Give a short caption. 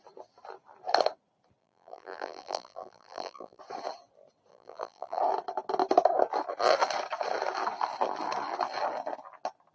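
Long latex twisting balloon squeaking and rubbing as it is twisted, folded and locked into shape by hand, in irregular stretches with short pauses and a few sharp clicks.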